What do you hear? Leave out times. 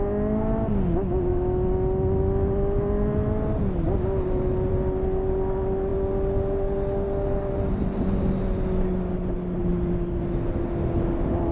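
Kawasaki Z800's inline-four engine running at high, fairly steady revs under way. Its pitch dips briefly a few times and picks up again.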